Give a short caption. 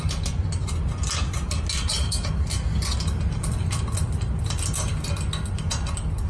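Small metal clicks and ticks as machine bolts and their spacers are threaded by hand into a steel gate lock.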